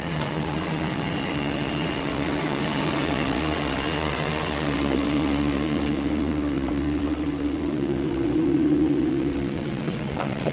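Jeep engines running at low speed as off-road Jeeps crawl along a dirt trail: a steady low engine note that grows louder about seven seconds in as one comes close, then eases off.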